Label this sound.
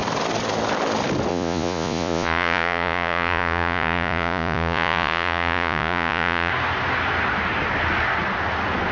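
police siren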